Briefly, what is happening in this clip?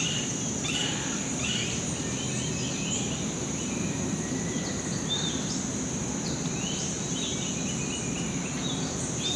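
Rainforest ambience: a steady high-pitched insect drone with many short chirps and calls scattered through it, over low steady background noise.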